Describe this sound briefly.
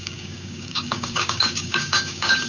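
Metal spoon scraping and clicking against a pot while stirring curry paste frying with a sizzle.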